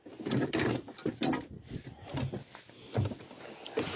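A string of sharp clicks and knocks, the loudest about three-quarters of a second in, with smaller ones after: handling noise from a phone being moved around while filming.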